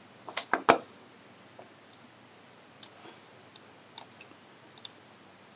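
Computer mouse clicking: scattered single clicks, with a louder quick run of clicks and a knock about half a second in.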